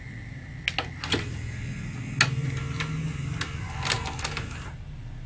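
Sharp VC-300FB VHS deck's tape mechanism clicking several times and whirring after stop is pressed, with a thin whine that dies away shortly before the end. The reel motor keeps turning in stop and drives the tape into rewind by itself, a fault the repairer traces to the reel motor's H-bridge power driver IC.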